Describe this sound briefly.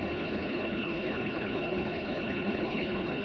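A diesel engine idling steadily with a constant high whine over it; the sound holds level and does not build.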